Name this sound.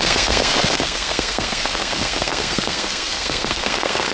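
rain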